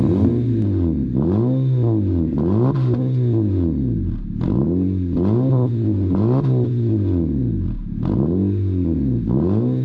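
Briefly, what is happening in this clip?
2016 Honda Civic engine through an aftermarket catback exhaust with triple centre tips, revved in quick blips over and over.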